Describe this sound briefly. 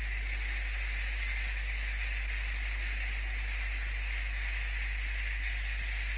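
Small boat's engine running steadily under way.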